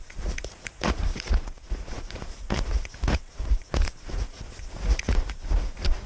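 A cat's paws stepping through snow, picked up by a GoPro strapped to the cat: irregular crunching footfalls, one every half second to a second, over a steady low rumble.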